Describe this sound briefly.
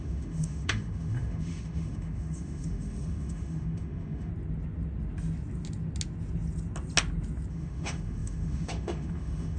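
A steady low rumble with scattered light clicks and taps, about half a dozen.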